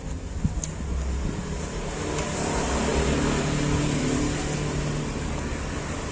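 A motor vehicle engine running steadily in the background, growing a little louder around the middle, with a few faint clicks.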